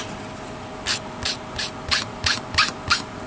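Hand sanding of a small plastic model-kit part: a couple of light clicks, then about eight short, even sanding strokes, roughly three a second, in the second half. The strokes are the leftover plastic being sanded down.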